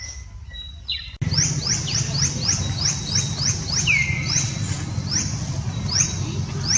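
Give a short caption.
Birds chirping.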